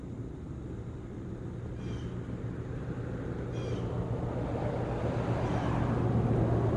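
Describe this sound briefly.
A vehicle approaching.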